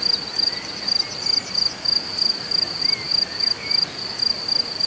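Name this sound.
chirping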